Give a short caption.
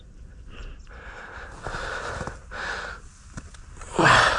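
A person breathing hard while walking through snow, in a series of short, noisy breaths.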